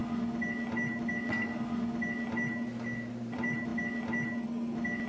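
Microwave oven keypad beeping as its buttons are pressed over and over: a string of a dozen or so short, high beeps at uneven spacing. A steady low hum runs under them.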